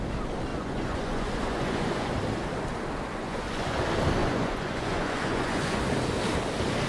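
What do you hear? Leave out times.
Small sea waves breaking and washing up a pebbly beach.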